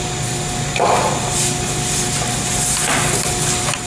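A glue stick and paper being handled on a tabletop while edges are glued down: a soft knock about a second in and a few small clicks near the end, over a steady room hum.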